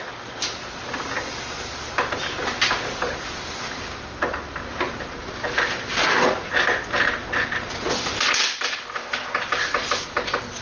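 Scattered metal clicks and clinks of a VW 002 transaxle's gear carrier and shift-fork parts being handled on a workbench, with a couple of rustles and one sharp, loud click about eight and a half seconds in. A quick run of ticks starts near the end.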